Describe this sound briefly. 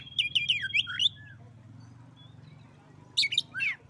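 Male oriental magpie-robin (kacer) singing.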